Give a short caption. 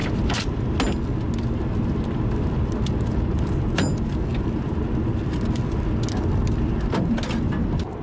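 Large hailstones, up to baseball size, and rain striking a moving vehicle's roof and windshield.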